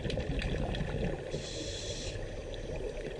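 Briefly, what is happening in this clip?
Scuba diving breathing underwater through a regulator.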